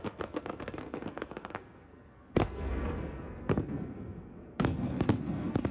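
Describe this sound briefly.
Fireworks display.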